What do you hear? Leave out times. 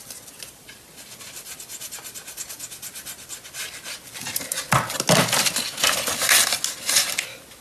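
Paper crafting on a table: intermittent rustling and scratching of paper.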